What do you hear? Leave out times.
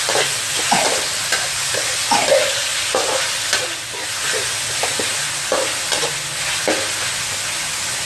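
Metal ladle scraping and clinking against a thin steel wok at irregular intervals as chicken organs and garlic are stir-fried, over a steady sizzle of hot oil.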